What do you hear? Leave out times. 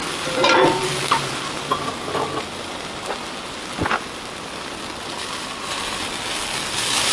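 Duck sizzling on a steel grill grate over a wood fire.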